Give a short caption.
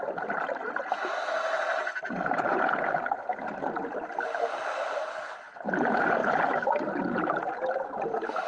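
Scuba diver breathing through a regulator in a full-face mask, heard through the mask's underwater communication microphone.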